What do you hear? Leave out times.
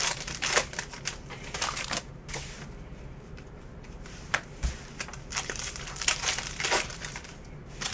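Foil wrappers of Panini Prizm basketball retail card packs crinkling and tearing as they are handled and ripped open by hand, in irregular bursts.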